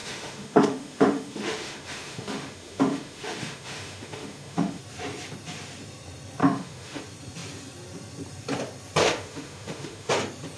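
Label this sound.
scraping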